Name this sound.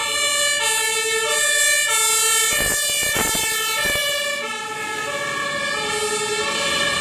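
fire engine siren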